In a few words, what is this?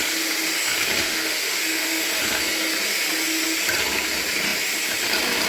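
hand mixer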